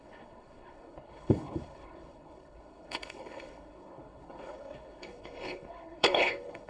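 Metal spoon scraping a steel mixing bowl and clinking against glass jars as raw raspberry and sugar mash is spooned into them. A few sharp knocks and clinks, the loudest about six seconds in and another heavy knock near the end.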